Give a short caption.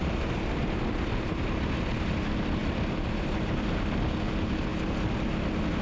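Go-kart engine running at speed on track, its pitch drifting up and down slightly, under a dense rushing noise.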